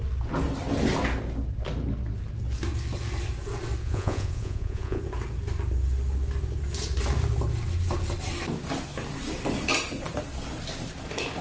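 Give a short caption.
Dishes being washed at a kitchen sink: tap water running while a metal frying pan and an aluminium pressure cooker are scrubbed and handled, with scattered clinks and knocks of metal. The sharpest knock comes late on.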